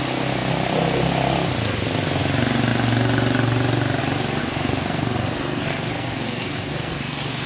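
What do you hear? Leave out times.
Heavy rain falling steadily on a flooded road and wet ground, an even hiss.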